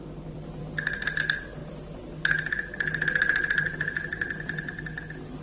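Scraped high-pitched wooden fish (muyu) giving a rattling run of fast clicks on one pitch. A short rasp comes about half a second in, then a longer one lasting about three seconds, like insects chirping. A faint low hum runs underneath.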